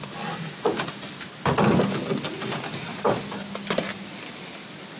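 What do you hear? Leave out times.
A bull moving about in hay and frozen snow, with its head down at the wooden wall.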